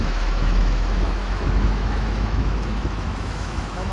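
Steady outdoor rumble of wind on a phone microphone mixed with road traffic noise, with no voices.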